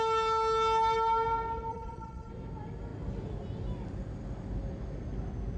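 WAG 12B electric freight locomotive's horn sounding one steady blast of about two seconds that then fades away. A low steady background with faint voices follows.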